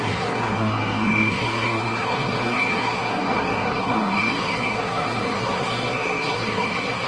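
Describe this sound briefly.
Kirby upright vacuum cleaner running while it is pushed over carpet: a steady high motor whine over a low hum.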